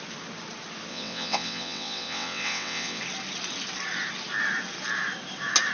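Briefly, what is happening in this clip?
Birds calling in the background, with a few short repeated notes.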